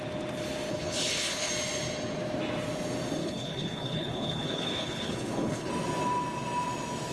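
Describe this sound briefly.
Freight train cars rolling past at close range, a steady loud noise of wheels on rail with high thin wheel squeals that come and go throughout.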